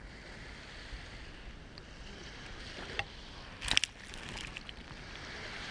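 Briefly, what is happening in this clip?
Small waves of surf washing up a sandy, shelly beach: a steady fizzing hiss of swash and foam, broken by several sharp splashes as waves break.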